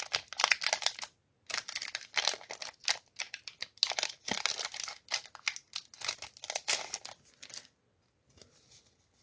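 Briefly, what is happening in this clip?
Foil booster pack of Yu-Gi-Oh trading cards being torn open and crinkled by hand as the cards are pulled out: a crackly run of tearing and wrapper rustling.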